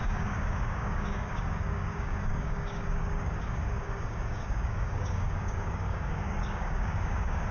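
Steady low rumble of distant road traffic mixed with wind, with a few faint, short high ticks scattered through it.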